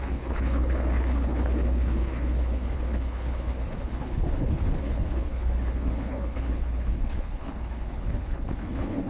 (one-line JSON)
{"title": "birds, flying jet", "date": "2010-06-16 13:37:00", "description": "愛知 豊田 bird jet", "latitude": "35.14", "longitude": "137.15", "altitude": "89", "timezone": "Asia/Tokyo"}